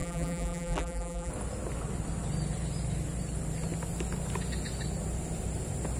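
Outdoor ambience: a steady, high-pitched buzz of insects over a low, steady rumble. There is one sharp click about half a second in and a quick run of three clicks near the end.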